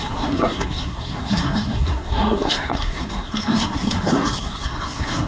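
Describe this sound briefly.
Bricks knocking as they are set down and tapped into place on a mortar bed.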